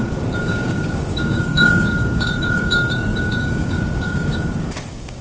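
Wind chime ringing one high note over and over, each strike merging into the next, over a low rumbling noise. The sound drops away sharply about four and a half seconds in.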